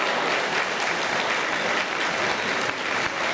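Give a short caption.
Spectators applauding steadily after a point is awarded in a kendo bout.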